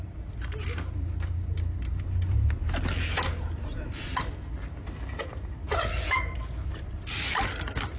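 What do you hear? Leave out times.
Trials mountain bike being ridden and hopped: irregular sharp knocks and clicks from tyre and frame impacts, over a steady low rumble.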